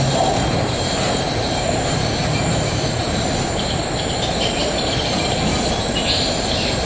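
Tropical forest ambience: insects chirring in steady high tones, with a few short chirps toward the end, over a steady low hiss.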